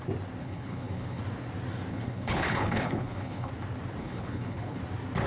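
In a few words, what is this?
ball hitting hoop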